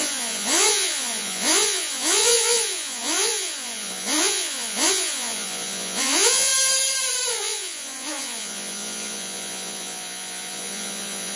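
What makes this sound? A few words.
nitro engine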